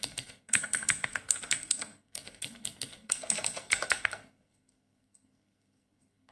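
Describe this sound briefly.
Fast typing on a Redragon Ida one-handed mechanical keyboard with clicky Outemu Blue switches: dense runs of keystroke clicks separated by short pauses.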